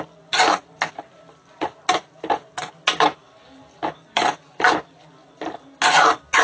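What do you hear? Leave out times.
Metal spoon clinking and scraping against a metal kadai while chopped onion, tomato and capsicum are stirred together with tomato sauce.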